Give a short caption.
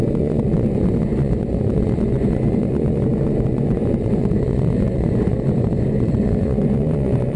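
Diamond DA40 light aircraft's piston engine and propeller running steadily, heard loud from inside the cockpit.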